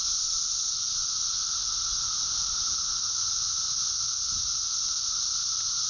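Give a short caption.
Massed chorus of 17-year periodical cicadas (Magicicada).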